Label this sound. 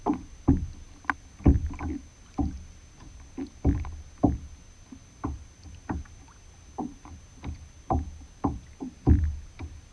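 water lapping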